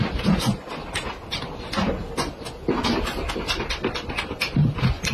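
A man chewing dumplings and smacking his lips noisily, with many short wet mouth clicks. A few short low hums come near the end.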